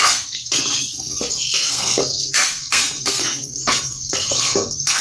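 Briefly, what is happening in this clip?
Diced sweet potato frying in oil with a steady sizzle, while a spatula scrapes and knocks against the pan again and again as it is stirred.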